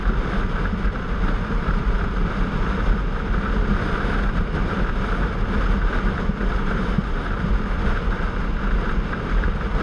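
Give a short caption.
Sport motorcycle cruising at a steady highway speed: a constant engine drone under a steady rush of wind over the microphone, with no revving or gear changes.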